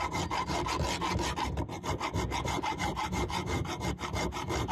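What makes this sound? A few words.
file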